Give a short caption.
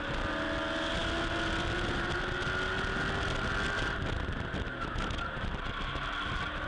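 Pro Truck race truck's engine at racing speed, heard from inside its own cockpit.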